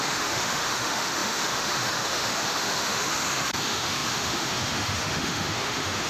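Water pouring steadily over a low concrete weir and churning in the shallows below, a constant rush of falling water with two momentary drop-outs.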